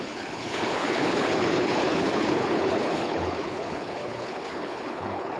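Sea surf breaking on a pebble beach: the wash of a wave swells about half a second in and slowly eases off.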